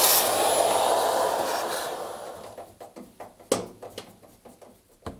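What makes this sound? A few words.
vacuum cleaner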